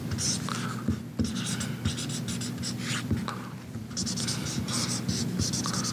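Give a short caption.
Marker pen scratching on paper as Chinese characters are written stroke by stroke. The strokes are faint and short, with brief pauses and a few light ticks of the pen tip between them.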